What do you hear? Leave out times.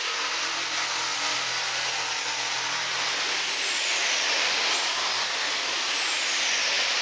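Handheld electric saw cutting a laminate floorboard.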